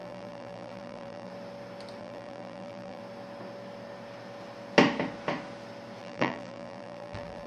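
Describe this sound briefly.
Steady electrical hum with a constant tone.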